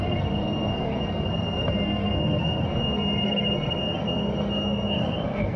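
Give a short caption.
NE81 railcar rolling slowly into a station, its running gear rumbling under a low hum.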